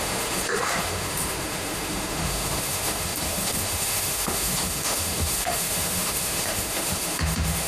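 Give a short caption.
Soya chunk curry simmering and sizzling in a coated pan while a spatula stirs it, with a few sharp knocks of the spatula against the pan.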